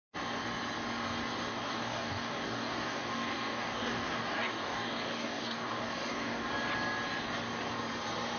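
Steady mechanical hum and hiss of room tone, with a low steady drone. It drops out to silence for about half a second near the start, then carries on with a few faint ticks.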